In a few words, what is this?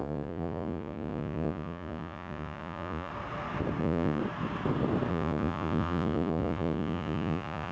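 jet engine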